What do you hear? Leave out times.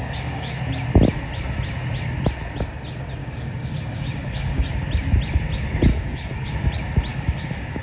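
A bird calling.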